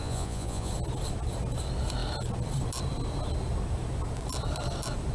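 Paintbrush spreading Mod Podge over cardboard: a faint, soft scratching of the bristles, with a few light clicks and taps, the sharpest a little after two and a half seconds in.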